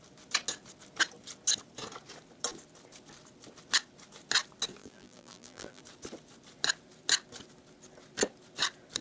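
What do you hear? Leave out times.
A spoon stirring chopped vegetables and salt in a large stainless-steel pot.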